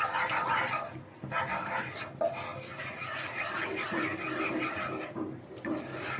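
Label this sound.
spoon stirring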